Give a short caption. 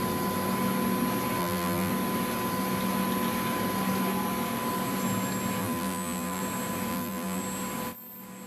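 Internal grinding machine running with coolant pouring onto the work: a steady mechanical noise with a constant hum and whine.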